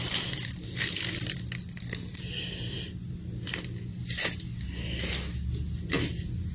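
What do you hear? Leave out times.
Rustling and crinkling with scattered sharp clicks as items are handled close by, over a steady low hum.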